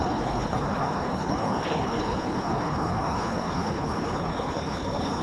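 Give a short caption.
Night insects, crickets, trilling steadily in a continuous high band.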